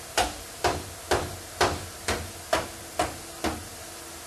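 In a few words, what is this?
hammer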